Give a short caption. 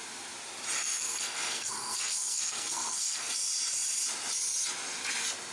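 Modena canister vacuum cleaner switched on after a motor service, running steadily.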